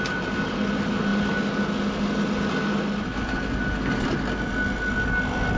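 Steady machinery running, with a constant high-pitched whine over a low hum. The low hum changes character about halfway through. A few light clicks of handling are heard.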